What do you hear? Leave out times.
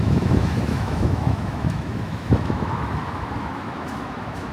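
Street traffic noise with wind gusting on the microphone.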